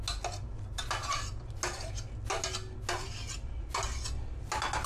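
Metal spoon clinking and scraping against a plate, about once or twice a second, as blanched shrimp are pushed off it into a bowl of wet salad dressing.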